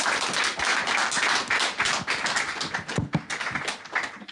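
Audience applauding: dense clapping that thins out near the end.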